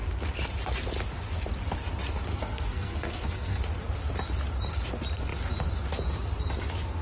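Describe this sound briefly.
Footsteps of several people walking on a paved path: irregular, sharp clicking steps over a steady low rumble.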